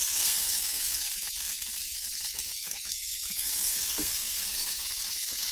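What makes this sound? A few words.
frying pan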